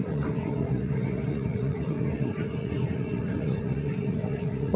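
Steady low background hum with a faint steady tone, and a brief loud sound just before the end.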